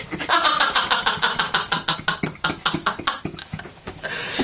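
Two men laughing hard, a fast, breathy run of laughs at about four to five pulses a second that fades out near the end.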